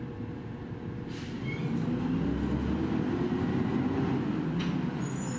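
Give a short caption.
Natural-gas engine of a McNeilus ZR automated side-loader garbage truck, revved hard and falling back again and again while the hydraulic arm grabs, dumps and sets down carts.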